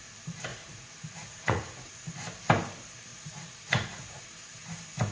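Kitchen knife cutting celeriac on a wooden cutting board, the blade knocking on the board about half a dozen times at an uneven pace.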